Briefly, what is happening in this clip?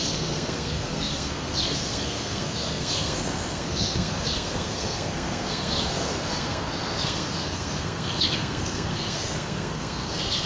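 Birds chirping: short, high chirps in quick, irregular succession over a steady background noise, with a faint low hum now and then.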